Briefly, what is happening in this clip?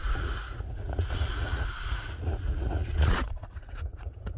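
Ski edges scraping on firm groomed snow through turns.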